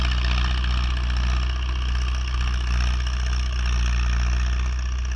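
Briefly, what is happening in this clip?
MTZ tractor's diesel engine running and fading somewhat as it pulls away with a Heger deep-ploughing plough.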